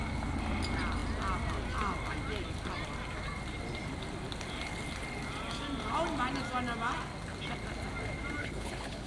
kottbusser damm, schönleinstr. - berlin marathon, nachhut
28.09.2008 11:00
berlin marathon, die letzten läufer, strasse gesperrt, ungewöhnliche abwesenheit von autogeräuschen
berlin marathon, rearguard, almost no car sounds, very unusual for this place